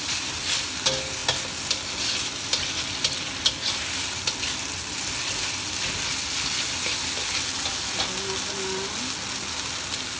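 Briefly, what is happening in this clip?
Sliced meat with green pepper and onion sizzling steadily in a wok, stir-fried with a metal spatula that scrapes and clacks against the pan. Some of the harder strikes set the wok briefly ringing.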